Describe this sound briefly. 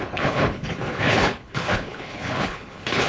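Cardboard box and foam packing being handled while a boxed LED light panel is unpacked: rustling and scraping of cardboard and foam.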